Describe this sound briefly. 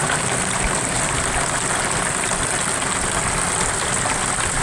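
Water trickling steadily through hydroponic lettuce gutters.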